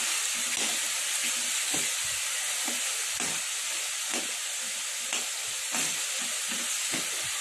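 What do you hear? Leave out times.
Prawns, tomato and spice paste sizzling in oil in a kadai, stirred with a metal spatula that scrapes and knocks against the pan.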